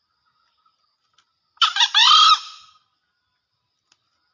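Male green junglefowl crowing once, a short crow of about a second: a few quick choppy notes running into a held final note, about two seconds in.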